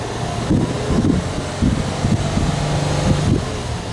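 Subaru Impreza S-GT's turbocharged flat-four (boxer) engine running, heard from the exhaust tailpipe. Its level rises and falls unevenly, with wind buffeting the microphone.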